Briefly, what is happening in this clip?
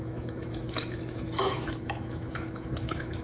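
Soft, close chewing of wontons in soup, with many small wet mouth clicks, over the steady hum of an electric fan.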